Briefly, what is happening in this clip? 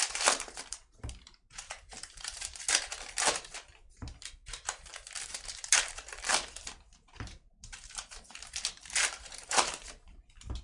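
Baseball card pack wrappers being torn open and crinkled by hand: a run of short, irregular crackling rustles.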